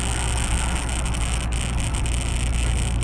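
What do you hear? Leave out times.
A car driving: a steady low rumble of engine and road noise with an even hiss over it.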